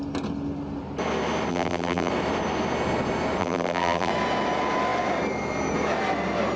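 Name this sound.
truck engine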